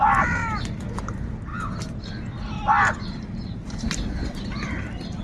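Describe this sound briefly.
House crows cawing as a flock feeds.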